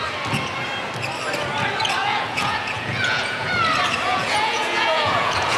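A basketball being dribbled on a hardwood court, with repeated bounces under steady arena crowd noise.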